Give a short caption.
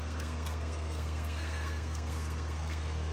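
A steady low hum.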